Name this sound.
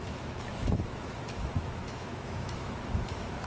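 ambient noise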